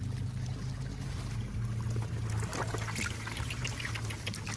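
Hands splashing and groping in shallow muddy water, small splashes and sharp ticks coming thick in the second half, one louder crack about two and a half seconds in. A steady low hum runs underneath.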